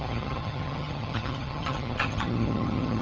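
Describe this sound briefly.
Keys clicking and jingling at the ignition.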